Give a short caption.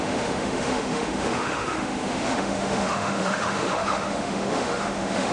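Small single-cylinder petrol engine running a grass chopper (chaff cutter) as green fodder is fed in and cut into fine pieces. The machine runs loud and steady, and its note wavers as the engine takes up the load of the stalks.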